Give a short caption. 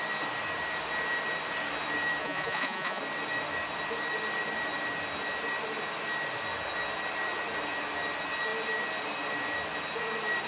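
Steady rushing background noise with a high whine.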